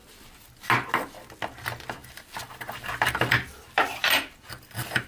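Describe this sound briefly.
Rusty sheet-metal parts of an old flip calendar clinking and knocking as they are handled and set down on a wooden tabletop. About a dozen sharp, separate clinks.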